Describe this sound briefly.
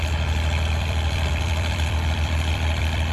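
Volvo BM tractors' diesel engines running steadily under load while pulling mounted ploughs, a loud, constant low drone.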